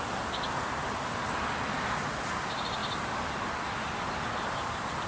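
Honeybees of a defensive, partly Africanized colony buzzing around an opened hive in a steady hum, with a few faint high bird chirps about half a second in and again around two and a half seconds in.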